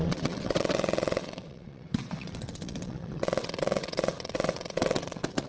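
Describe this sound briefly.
Bursts of rapid machine-gun fire over the running diesel engine of an M113 armoured personnel carrier.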